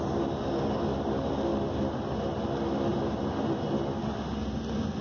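Saab 340's twin turboprop engines and propellers running steadily, heard from inside the cabin as the aircraft rolls on the ground after landing: an even drone with a stack of steady propeller tones.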